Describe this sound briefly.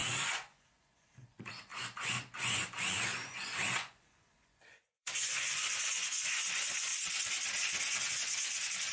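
Several bursts of rhythmic rubbing strokes on wood.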